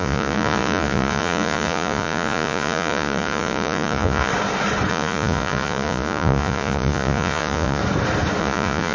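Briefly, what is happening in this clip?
Helicopter hovering, its rotor and engine noise steady throughout, with wind buffeting the microphone.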